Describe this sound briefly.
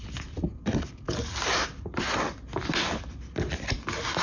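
Paper scratch-off lottery tickets being handled and scratched.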